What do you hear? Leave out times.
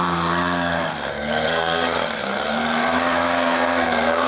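DLE-111 twin-cylinder two-stroke gasoline engine and propeller of a 107-inch Pilot Edge aerobatic model airplane. Its pitch rises and falls over and over as the throttle is worked through 3D manoeuvres and hovering.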